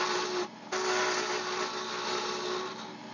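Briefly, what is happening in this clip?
Wood lathe spinning a cherry-wood dagger handle blank while a hand-held turning tool cuts into it: a steady motor hum under a scraping, shaving sound of the tool on the wood. The cutting comes in passes, broken by several short breaks where the tool comes off the work.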